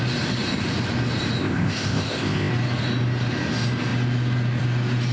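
Double-stack intermodal freight cars rolling past close by, a steady loud rumble of steel wheels on the rails.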